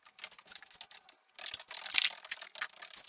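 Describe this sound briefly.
Irregular rustling, scraping and clicking of objects being handled and moved about by a person, with occasional sharper knocks.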